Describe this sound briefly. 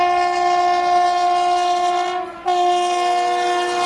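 An electric locomotive's horn sounds two long blasts as it approaches at speed.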